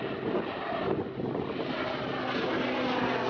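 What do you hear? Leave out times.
Bombardier Dash 8 Q400 twin turboprop climbing out after takeoff and passing overhead.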